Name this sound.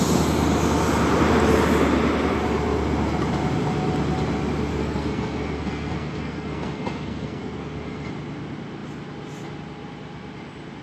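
train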